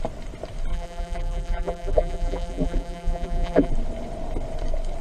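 Underwater sound picked up by a diver's camera: a low steady rumble and a faint steady hum, with scattered sharp clicks and crackles.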